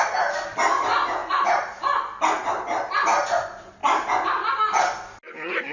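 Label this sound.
dog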